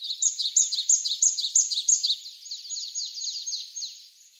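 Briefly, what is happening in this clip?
Great tit singing.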